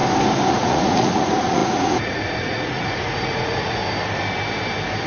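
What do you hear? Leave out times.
Olive mill machinery running steadily.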